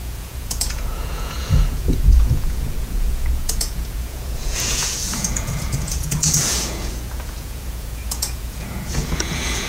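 Scattered computer clicks and a few keystrokes, typing a short label into a charting program's text box, with a soft low bump about one and a half seconds in.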